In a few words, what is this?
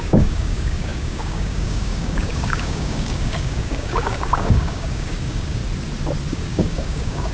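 kayak paddle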